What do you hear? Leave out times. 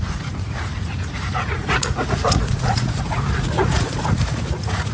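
German Shepherd dog panting.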